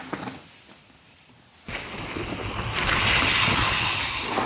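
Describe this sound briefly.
A mountain bike riding a dirt trail: tyre noise and knocks over rough ground, with wind on the microphone.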